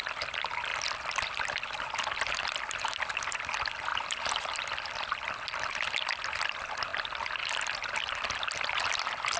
Lihuania, Utena, man-made waterfall(hydrophone recording)
heres artificial waterfall near man made dam...hydrophone at 1 meter depth